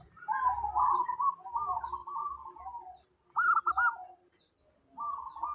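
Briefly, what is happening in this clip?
Zebra doves (perkutut) cooing.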